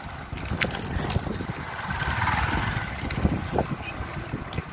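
Wind buffeting the microphone while riding a mountain bike along a concrete road, with tyre rumble and a few scattered light clicks.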